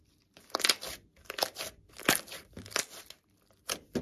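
Glossy slime being stretched, folded and squeezed by hand, giving several bursts of wet crackling and popping.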